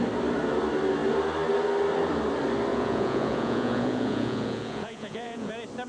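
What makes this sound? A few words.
motorcycle engine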